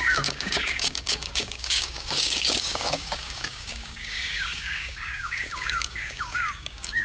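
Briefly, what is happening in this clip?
A bird calling in rapid series of short chirps, in several bouts.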